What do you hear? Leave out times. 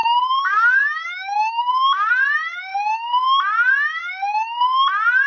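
Fire alarm speaker/strobe sounding a loud whoop evacuation tone: a rising sweep that starts low, climbs.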